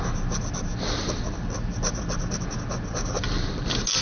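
Medium steel nib of a Lamy Safari fountain pen scratching softly across lined paper as a word is written in cursive, a run of quick small strokes. One louder short hiss comes near the end.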